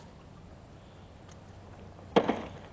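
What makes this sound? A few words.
knock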